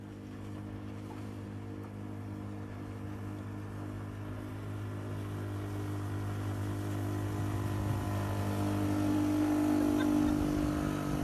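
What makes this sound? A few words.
outboard motor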